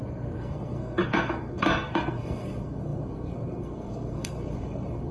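A few light clinks and taps of a kitchen utensil against a dish, bunched together between about a half and two seconds in, with one faint tick later, over a low steady kitchen hum.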